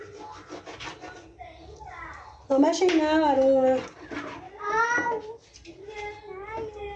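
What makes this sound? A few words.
child voice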